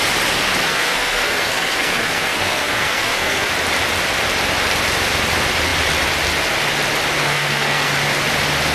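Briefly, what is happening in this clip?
Heavy rain pouring steadily onto the road and the awning overhead.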